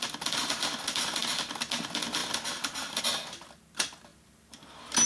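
Typewriter keys clattering rapidly for about three seconds, then a few spaced keystrokes, and a final strike near the end followed by a short ringing ding like a typewriter's carriage-return bell.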